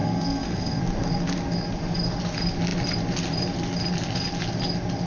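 Crickets chirping steadily, a high chirp about two or three times a second, over the low steady hum and rush of a boiling brew kettle on its burner, with scattered faint pops.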